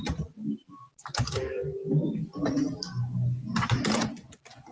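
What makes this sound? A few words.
keyboard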